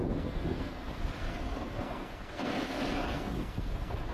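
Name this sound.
snowboard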